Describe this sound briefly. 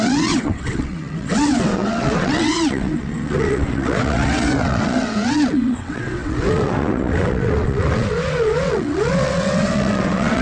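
iFlight Nazgul Evoque F5 5-inch FPV quadcopter's brushless motors and propellers whining, the pitch rising and falling constantly with throttle changes during freestyle flying, heard from the camera mounted on the drone.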